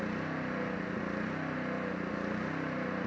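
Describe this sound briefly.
Gas pressure washer's small engine running steadily under load, with the hiss of the water jet on the deck boards.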